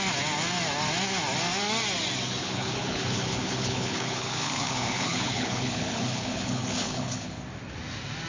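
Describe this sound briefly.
Chainsaw running while cutting tree limbs, its engine pitch repeatedly rising and falling as it revs and slows under load.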